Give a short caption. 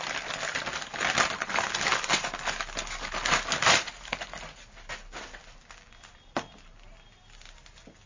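Plastic packaging bag crinkling and rustling as it is opened and handled.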